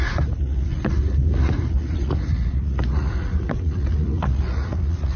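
Footsteps climbing stone steps, a regular tread of about three steps every two seconds, each step a sharp tick, over a steady low rumble.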